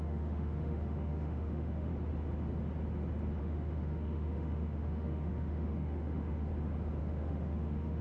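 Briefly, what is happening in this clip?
Airplane cabin noise: the engines and airflow heard from inside the cabin as a steady, loud low rumble. A few faint steady tones sit above it.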